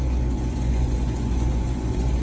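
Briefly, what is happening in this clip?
Steady low hum of room noise.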